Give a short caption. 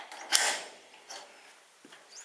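Scattered knocks, clunks and rubbing as a person climbs the rubber-matted tailgate ramp into a horse float and handles its fittings inside.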